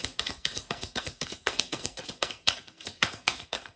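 Tarot card deck being shuffled by hand: a quick, even run of card slaps, about seven or eight a second.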